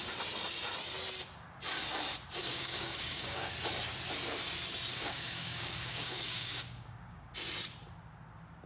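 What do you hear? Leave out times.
Compressed-air siphon spray gun spraying liquid onto an engine in several bursts of loud hiss.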